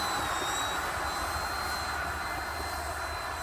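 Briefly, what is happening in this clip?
Small electric RC airplane's motor and propeller whining high overhead over a steady rush of air, slowly getting fainter.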